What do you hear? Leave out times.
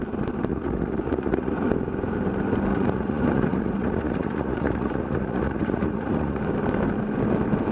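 Kawasaki KLR650 single-cylinder four-stroke engine running at a steady cruise, with tyre and wind noise and scattered small clicks.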